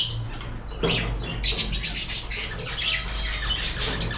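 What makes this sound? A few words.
cage birds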